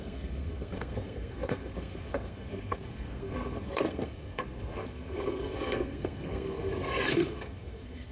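Tefal Delight frying pans being handled on a shop shelf: a few light knocks and clatters as the stacked pans are shifted, then a louder rubbing scrape about seven seconds in as one is pulled out of the stack.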